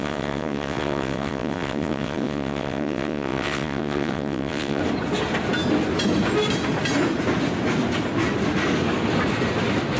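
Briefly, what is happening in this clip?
CSX GP40-2 locomotive sounding its Nathan K5LA five-chime air horn in three blasts.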